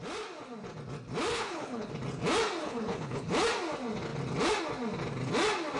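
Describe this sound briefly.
Mazda 787B's R26B four-rotor rotary engine free-revving.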